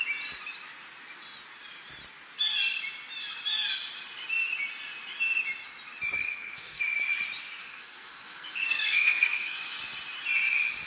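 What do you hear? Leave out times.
Birds calling: many short chirps and whistled notes, repeated in quick clusters throughout.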